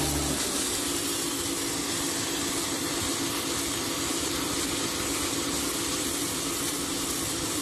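WHOLESUN 3000 PSI electric pressure washer running steadily under load: the motor and pump hum under the loud hiss of a 0-degree pencil-nozzle jet blasting concrete. A deeper low drone drops out about half a second in.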